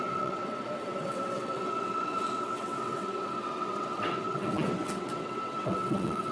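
Interior of a moving R142A subway car: steady running noise with a sustained high-pitched tone held throughout, and a couple of sharp knocks about four and a half and five and a half seconds in.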